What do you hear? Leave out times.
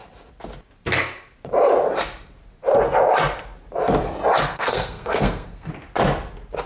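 Paint being scraped and rubbed onto a stretched canvas with a hand tool, the taut canvas thudding under the pressure.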